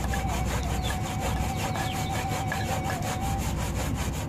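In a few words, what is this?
mortar and pestle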